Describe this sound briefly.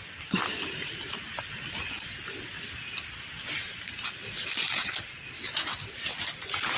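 Dry leaf litter rustling and crackling, with scattered sharp clicks and scrapes, as a mushroom is dug from the forest floor and picked up by hand.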